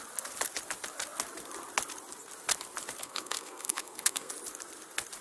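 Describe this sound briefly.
Footsteps crunching on a hiking trail.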